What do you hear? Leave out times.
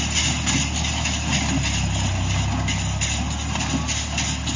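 A New Holland TT55 tractor's diesel engine running steadily while it drives and pulls a Massey 20 baler as it compresses rice straw into bales.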